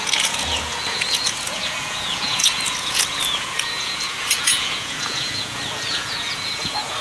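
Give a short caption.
Sharp clicks and small crackles of a steamed duck eggshell being peeled by hand.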